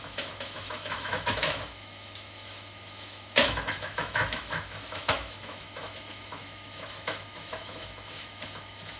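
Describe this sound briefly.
Gloved hands wiping and scrubbing a plastic toilet lid and seat, with rubbing and scattered knocks of the plastic.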